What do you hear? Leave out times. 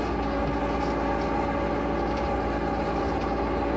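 Sunward 5-ton mini excavator's diesel engine and hydraulics running steadily at working revs as the arm and bucket are worked, heard from inside the cab, with a steady whine over the engine drone. A few short knocks come through along the way.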